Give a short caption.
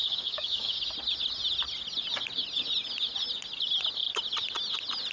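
A crowd of baby chicks peeping nonstop, many high chirps overlapping into a constant chatter.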